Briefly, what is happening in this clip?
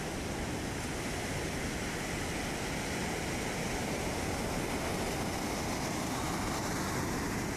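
Sea surf breaking and washing up a sandy beach.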